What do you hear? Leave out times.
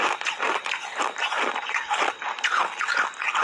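Thin ice chips being chewed close to the microphone.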